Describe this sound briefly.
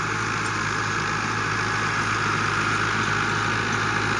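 Fiat 640 tractor's four-cylinder diesel engine running steadily under load as it pulls a rotavator through sandy soil.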